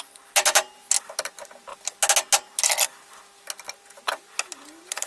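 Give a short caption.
Sharp metal taps and knocks in short bursts as a disc is seated in a lathe's four-jaw chuck with a copper-faced mallet.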